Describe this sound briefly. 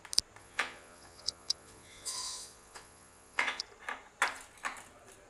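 Dry chana dal, urad dal and mustard seeds being dropped into a nonstick pan of oil for a tempering, heard as a series of sharp clicks and clinks with short rattling bursts.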